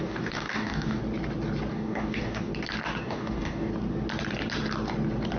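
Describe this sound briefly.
Foil cupcake liners crinkling as they are peeled off homemade chocolate peanut butter cups, in several short bursts of crackling, the liners sticking to the chocolate.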